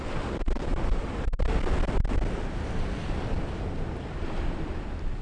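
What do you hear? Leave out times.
Wind buffeting the microphone and waves washing in repeated surges.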